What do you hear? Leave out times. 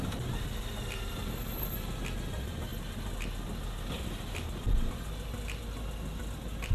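Triumph Bonneville T100 sidecar outfit on the move, its parallel-twin engine running steadily at road speed.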